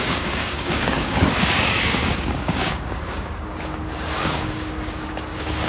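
Fabric rustling and crinkling as a stuffed bag is squeezed, folded and pressed down by hand, with a few soft handling knocks.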